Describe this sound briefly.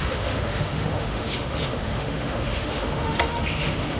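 Small birds chirping on and off over a low, steady background rumble.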